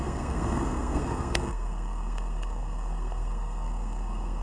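Rumble of a train moving through a covered station, with one sharp click about one and a half seconds in. Then an abrupt cut to a steadier, deeper rumble as another train approaches the platform.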